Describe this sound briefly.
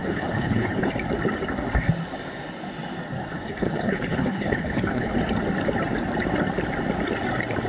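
Scuba regulator breathing heard underwater through a camera housing.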